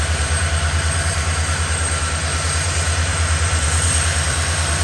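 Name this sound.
diesel locomotive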